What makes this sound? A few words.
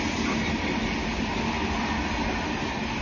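freight train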